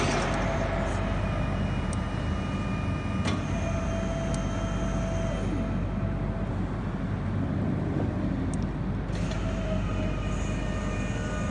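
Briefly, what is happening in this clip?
Raymond swing-reach truck travelling along an aisle.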